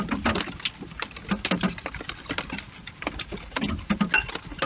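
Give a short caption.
A hedgehog snuffling and rustling close to the microphone.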